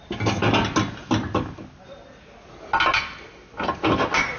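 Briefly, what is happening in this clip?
Steel sprayer boom clanking and rattling against its metal mount as it is shifted by hand into place for its pins. The knocks come in irregular clusters.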